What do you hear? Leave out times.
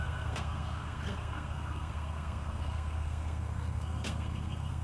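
A steady low mechanical hum, with a few sharp clicks over it.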